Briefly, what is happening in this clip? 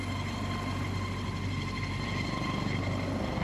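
Helicopter taking off and departing.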